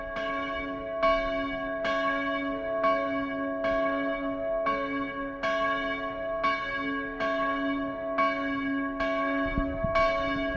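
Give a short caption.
Church bells ringing.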